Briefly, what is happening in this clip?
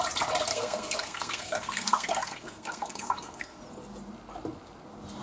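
Kitchen tap running into a rice cooker's inner pot while rice is washed by hand.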